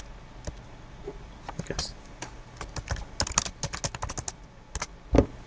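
Computer keyboard being typed on: scattered key clicks, with a quick run of keystrokes about halfway through and a duller, heavier key press near the end.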